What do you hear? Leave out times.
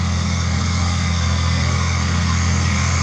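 John Deere 4620 tractor's six-cylinder diesel engine running steadily under load as it pulls a soil finisher, growing gradually louder as the tractor approaches.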